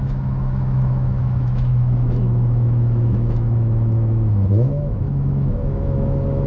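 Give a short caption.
Infiniti G35's 3.5-litre V6 engine and exhaust heard from inside the cabin.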